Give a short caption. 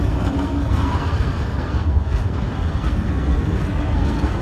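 Heritage passenger carriages rolling past close by, wheels clacking over rail joints with a steady rumble.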